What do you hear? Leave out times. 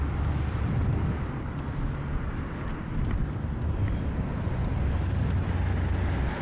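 Wind rumbling on a GoPro's microphone as a mountain bike rolls along a paved road.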